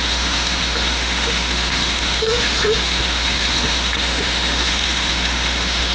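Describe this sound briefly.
Melted butter and olive oil sizzling steadily in a pot of boiled potatoes as chopped garlic and onion are added, with small pops and clicks now and then.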